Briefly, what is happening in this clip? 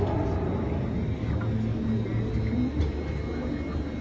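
Steady low rumble of a Spaceship Earth ride vehicle moving slowly along its track through the dark ride, with indistinct voices over it and a couple of sharp clicks.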